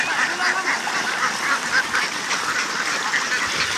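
A large flock of domestic ducks quacking continuously, many calls overlapping into a steady chatter.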